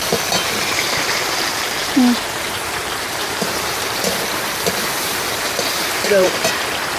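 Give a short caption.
Prawns and green chillies sizzling steadily in hot mustard oil in an aluminium kadai, with occasional faint clicks of the metal spatula stirring them.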